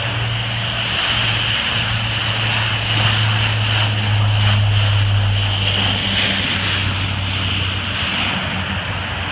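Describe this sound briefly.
C-130 Hercules four-engine turboprop running on the runway.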